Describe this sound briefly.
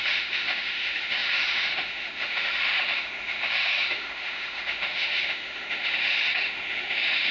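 Duewag Class 628 diesel railcar rolling away over curved station track and points.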